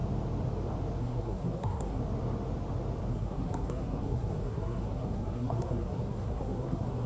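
Computer mouse clicks, one about every two seconds, as the spin button of an online slot game is clicked, over a steady low hum.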